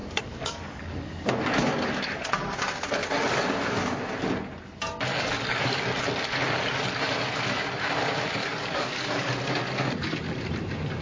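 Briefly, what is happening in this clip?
Kitchen water noise, running and splashing, with a dense hiss through the first part.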